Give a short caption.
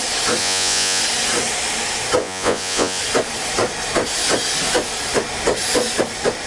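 Narrow-gauge steam locomotive.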